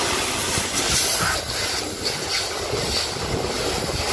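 A jet of water from a car-wash hose spraying against the side of the car, a steady hiss with some rumble underneath.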